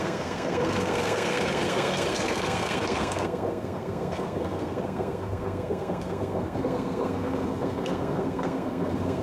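Large stainless-steel stockpot of water at a rolling boil, bubbling steadily, with a louder rush of splashing noise lasting about two and a half seconds near the start as ingredients are dropped in, then a few light clicks.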